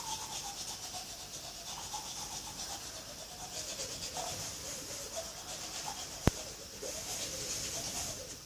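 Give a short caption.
Manual toothbrush scrubbing teeth: a faint, steady brushing whose pitch wanders as it goes.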